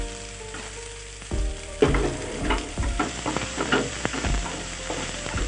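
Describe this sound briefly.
Chopped onion and garlic sizzling in hot oil in a non-stick frying pan, stirred with a wooden spatula that scrapes and taps against the pan in frequent short clicks.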